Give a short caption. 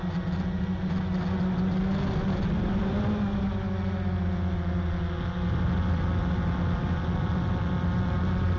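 Walkera QR X350 quadcopter's electric motors and propellers running in flight, heard close up from a camera on the frame: a loud, steady buzzing drone.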